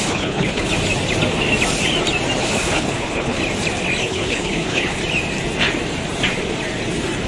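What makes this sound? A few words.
ambience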